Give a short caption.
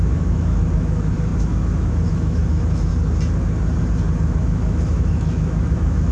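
A steady low machine hum, with a few faint light clicks over it.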